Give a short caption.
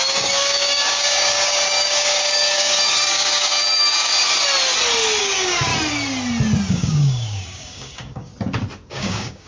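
Makita trim router with a finger-pull cutter switching on and spinning up to a steady high whine.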